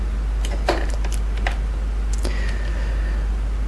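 A handful of sharp clicks from a computer mouse and keyboard against faint room tone, spread over the first two and a half seconds, the loudest about a second in.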